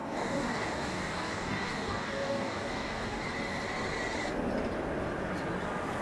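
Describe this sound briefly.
Tatra KT4D tram running on street track over a steady rumble.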